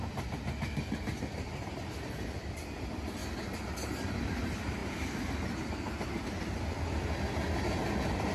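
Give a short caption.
Mixed freight train rolling past.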